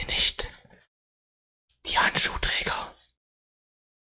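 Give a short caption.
Hook-and-loop (Velcro) wrist strap and leather of a black fingerless weightlifting glove being handled close to the microphone.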